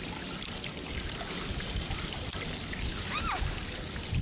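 Creek water trickling, with low rumbling on the microphone. Two sharp clicks, a single short rising-and-falling chirp past the middle, and a dull thump near the end.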